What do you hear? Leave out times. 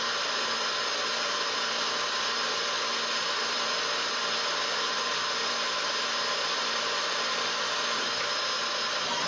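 Emco E25 TCM CNC turning centre running its driven tool to drill small holes in a ring-shaped part: a steady machine whine over a spread of noise.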